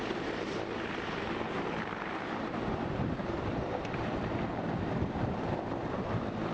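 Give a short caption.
Firefighting helicopter running on the ground close by: a loud, steady turbine and rotor noise.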